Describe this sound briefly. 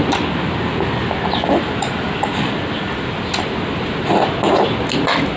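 A baby drinking from a feeding bottle: faint, scattered sucking and swallowing clicks.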